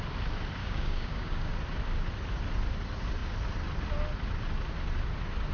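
Steady road noise of a car driving in city traffic: a continuous low rumble of tyres and engine with a wash of traffic around it.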